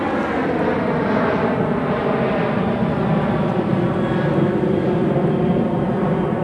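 Large jet airplane flying low overhead: a steady, loud engine drone whose tones slowly fall in pitch as it passes.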